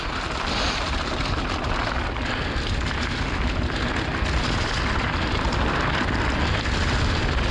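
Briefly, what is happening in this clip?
Wind buffeting the microphone of a point-of-view action camera on a mountain bike riding fast downhill, with the tyres crunching and the bike rattling over loose gravel and stones.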